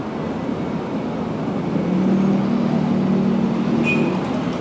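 Busy city road traffic: a steady wash of vehicles running past. A low steady hum joins about two seconds in and fades out about a second before the end, with a brief high chirp about four seconds in.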